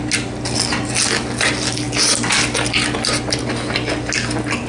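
Crisp crunching and crackling of a cornstarch-coated deep-fried pork spare rib being chewed and torn apart by hand. It comes as many short, irregular sharp crunches.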